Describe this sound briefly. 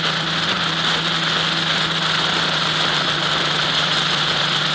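FPV aircraft's motor and propeller running steadily, heard from the onboard camera as a hum with rushing wind.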